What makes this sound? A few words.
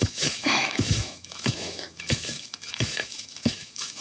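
digging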